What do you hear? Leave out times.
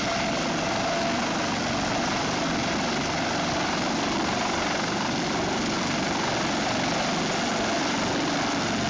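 Air ambulance helicopter running on the ground with its rotor turning.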